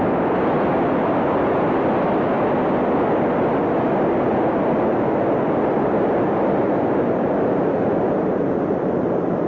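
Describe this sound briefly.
Motorcycle riding fast with heavy wind rush, its engine dropping in pitch as it slows.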